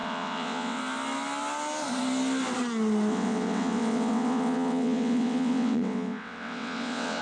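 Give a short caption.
Škoda Fabia S2000 rally car's naturally aspirated 2.0-litre four-cylinder engine held at high revs as the car passes at full stage speed, the pitch dipping briefly at each gear change and climbing again.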